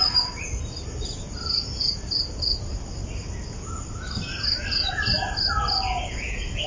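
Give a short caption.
Birds calling and insects chirping.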